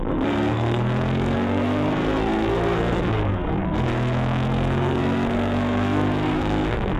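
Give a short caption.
A kit car's GM-sourced V8, tuned to over 600 horsepower, heard very loud from inside the cabin while accelerating hard.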